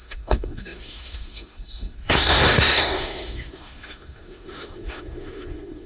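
A single gunshot about two seconds in, dispatching a trapped boar at close range, with a short echoing tail. A faint click comes about a second before it.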